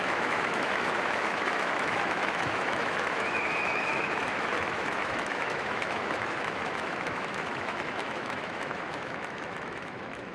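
Large arena crowd applauding, the clapping dense at first and then dying away over the last few seconds. A short high whistle sounds about three and a half seconds in.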